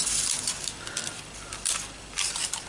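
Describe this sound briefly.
Cardstock being handled: irregular rustles and sharp ticks as die-cut paper pieces are worked loose from a thin metal cutting die.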